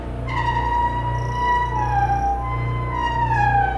Hinookaissaikyōdanichō, Yamashina Ward, Kyoto, Japon - Kyoto Keage Hydroelectric Power Station
Kyoto (Japon)
Keage Hydroelectric Power Station